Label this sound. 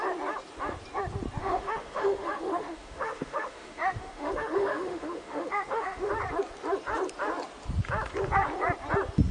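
dog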